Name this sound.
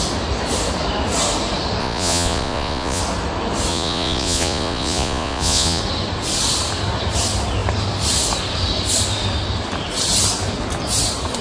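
footsteps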